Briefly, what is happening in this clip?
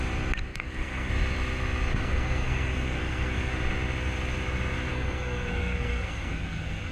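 50 hp outboard motor running at speed.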